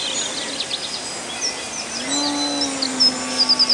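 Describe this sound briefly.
RC model plane's motor and propeller humming in flight, the pitch rising and falling again and again.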